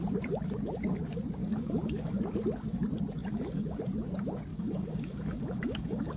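Water bubbling steadily: a dense, unbroken run of quick rising blips.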